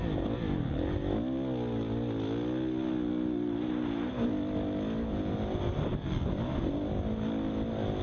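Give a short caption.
Drone motors and propellers whining, their pitch rising and falling with the throttle. A steady high tone runs under them.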